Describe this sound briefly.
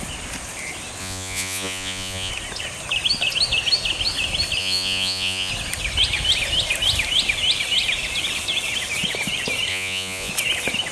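Birds calling in the background, in runs of rapid chattering notes that come and go.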